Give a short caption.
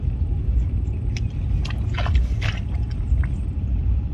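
Steady low rumble of wind on the microphone, with scattered snaps and rustles of leafy plant stems being picked by hand.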